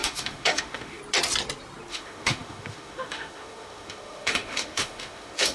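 A Shiba Inu's claws clicking and tapping against a glass pane, in irregular clusters of sharp taps.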